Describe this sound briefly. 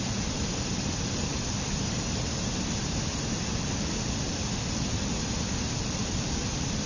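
Rushing water of a mountain stream cascading over rocks, steady and full.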